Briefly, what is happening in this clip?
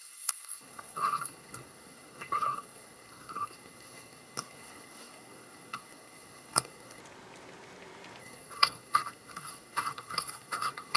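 Metal parts of a restored cast-iron eyelet press clicking and clinking as its mechanism is worked by hand.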